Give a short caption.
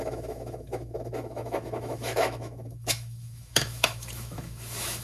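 Close-up scratching and rustling against the microphone, ASMR-style.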